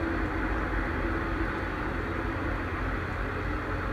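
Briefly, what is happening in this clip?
NASCAR Cup Series V8 race cars running flat out, heard faintly through a television's speaker as a steady engine drone.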